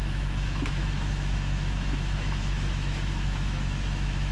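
Toyota Tacoma pickup's engine idling steadily, with a light knock about a second in.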